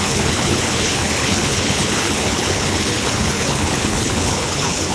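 Steady rushing hiss of water falling down a small waterfall, even and unchanging.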